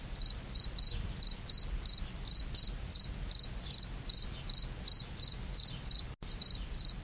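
Insect chirping: short, evenly spaced high chirps, about three a second, over a low steady rumble, with a brief break a little before the end.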